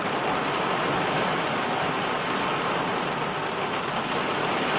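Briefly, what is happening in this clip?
Heavy rain drumming on a car's roof and windscreen, heard from inside the car: a dense, steady downpour that swells and eases in waves several times as gusts drive it.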